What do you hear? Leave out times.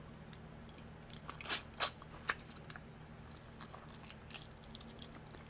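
Close-miked eating of fried hot wings: chewing and biting with wet mouth clicks and smacks.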